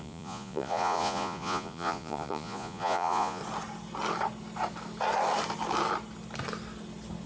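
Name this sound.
scoop scraping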